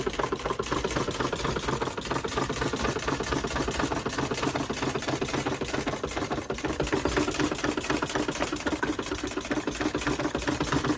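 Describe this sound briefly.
Model Atkinson cycle engine running, a fast, steady mechanical rattle from its firing and linkage. It rattles as an engine not yet run in, its ring and valves still bedding in.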